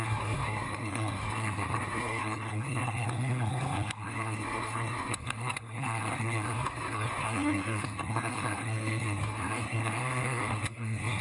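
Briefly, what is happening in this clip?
Rally car engine running hard, heard from inside the cabin, with road and tyre noise.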